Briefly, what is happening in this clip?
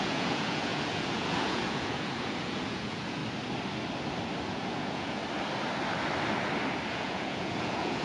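Ocean surf: small waves breaking and washing up the shore.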